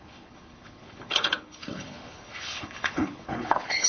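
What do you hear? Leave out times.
Hand ratchet clicking as a 10 mm bracket bolt is turned.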